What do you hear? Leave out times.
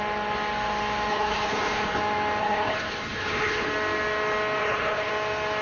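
Machine-shop machinery running: a steady whine of several tones over a hiss.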